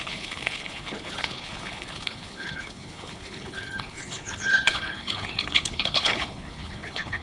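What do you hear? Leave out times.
Outdoor riverside ambience: birds calling with short whistled notes over a steady background, with a few light clicks and knocks.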